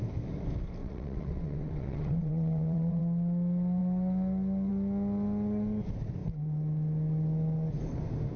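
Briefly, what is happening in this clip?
Mazda RX-7 FC's twin-rotor 13B rotary engine running hard through the gears, heard from inside the cabin: its pitch climbs under acceleration and drops sharply at each gearchange or lift for a corner, with short sharp noises at several of the shifts.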